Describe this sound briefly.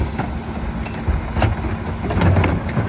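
McNeilus rear-load garbage truck running while recycling carts are tipped into its hopper.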